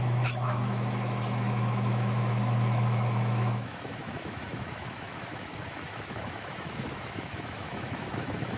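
Pillar drill press running with a steady electric-motor hum as its bit drills into a tractor brake shoe, with a sharp click about half a second in. The hum cuts off suddenly about four seconds in, leaving a quieter, rougher noise.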